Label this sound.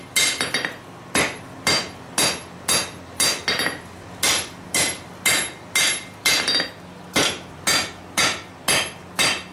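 hammer on anvil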